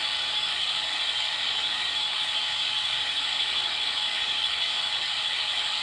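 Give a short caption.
Cordless drill running steadily with a high whine as its bit bores into a metal flat bar.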